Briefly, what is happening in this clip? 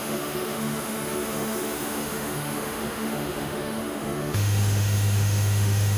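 KC-130J Super Hercules turboprop engines running with propellers turning, a steady multi-tone hum.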